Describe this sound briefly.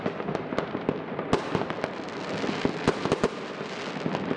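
Many fireworks going off at once: a dense, unbroken barrage of overlapping bangs and crackles with no pause.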